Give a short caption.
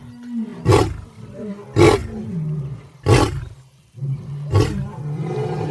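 Male lion roaring at close range.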